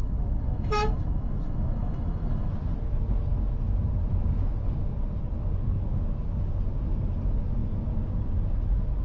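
Steady low rumble of a Scania K410 double-decker coach under way, heard from inside the cabin, with one short horn toot about half a second in.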